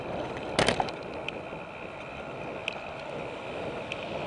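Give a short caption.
Road bike rolling along a paved path, heard from a handlebar-mounted camera: steady tyre and wind noise.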